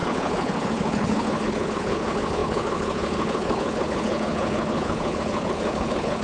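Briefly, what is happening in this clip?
A loader's engine running steadily while it pulls on a chain hooked to a milling machine's knee.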